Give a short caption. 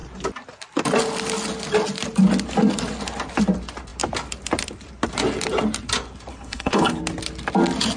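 Irregular light clicks and knocks of cookware and tableware being handled at a camp meal, over a faint pattering of rain on the tent.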